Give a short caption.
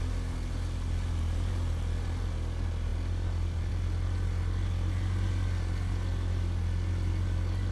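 Small motorcycle engine running steadily under load, a continuous low drone heard from on the bike as it climbs a dirt track.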